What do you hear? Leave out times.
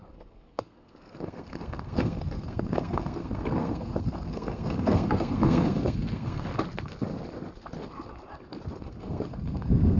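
Mountain bike descending a rocky, loose-gravel singletrack.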